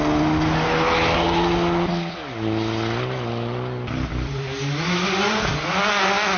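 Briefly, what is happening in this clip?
Suzuki Swift rally car's engine revving hard under acceleration.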